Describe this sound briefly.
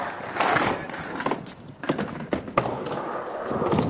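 Skateboard wheels rolling over concrete, with several sharp clacks and bangs of the board on the ramp.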